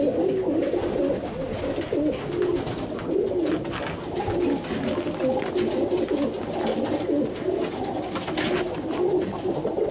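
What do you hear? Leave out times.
Several domestic pigeons cooing continuously, their overlapping low coos running on without a break.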